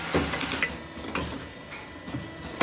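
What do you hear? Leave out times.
Automatic bottle filling and capping machine running, its rotary table and capping head giving off repeated sharp clicks and clatters.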